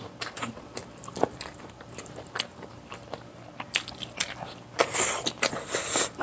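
Close-miked mouth sounds of a person eating beef stew and rice by hand: chewing with many short, wet lip-smacking clicks, and a denser stretch of wet noise about four and a half seconds in.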